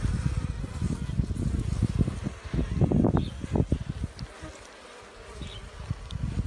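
Honeybees buzzing close around an opened wild nest as honeycomb is pulled away by hand, over a low rumble that drops away briefly about five seconds in.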